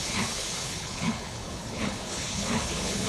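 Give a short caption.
BR Standard Class 4MT 4-6-0 steam locomotive pulling away slowly.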